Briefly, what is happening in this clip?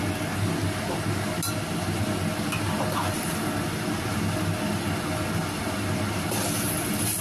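Metal spatula tossing noodles in a wok: a few sharp clinks against the pan with stretches of sizzling, over a steady low hum.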